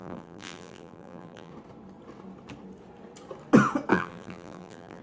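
A person coughs in a short, sharp double burst about three and a half seconds in, set off by spicy chilli sauce while eating.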